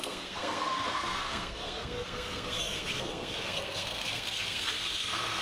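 Onboard sound of a go-kart being driven hard round an indoor track: the kart's engine running steadily, with its tyres scrubbing and squealing on the smooth, slick floor.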